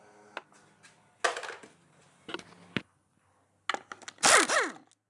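Power tool driving a socket on an extension bar against the oil sump bolts: a few metal clicks as the socket is set on, then near the end a loud short burst from the tool with its pitch falling steeply as the motor winds down.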